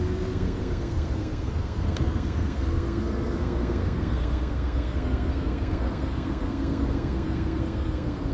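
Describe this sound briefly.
Electric trolling motor running, a steady whine whose pitch steps up and down between a few set levels several times as its speed is changed, over a steady low rumble.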